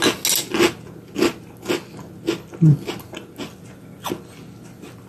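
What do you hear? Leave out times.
Crunchy Boo Berry cereal pieces being chewed, close to the mouth.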